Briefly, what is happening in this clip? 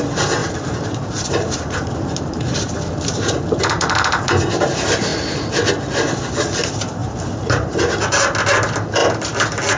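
Rubber exhaust hanger insulators, slick with silicone spray, being worked by hand on a rusty exhaust pipe: irregular rubbing and scraping of rubber against metal, with scattered small knocks.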